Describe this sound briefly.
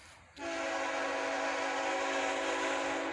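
A Norfolk Southern freight train led by a GE ET44AC locomotive sounds its air horn as it approaches, in several long blasts and one short one.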